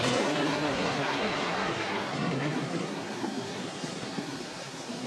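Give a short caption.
Thunderstorm.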